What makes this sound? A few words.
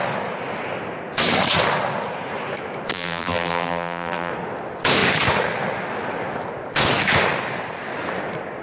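rifle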